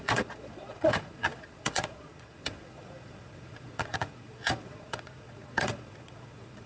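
Scattered clicks and light knocks of a plastic network cable tester being handled and turned over close to the microphone, irregular, loudest about four and a half and five and a half seconds in, over a faint low hum.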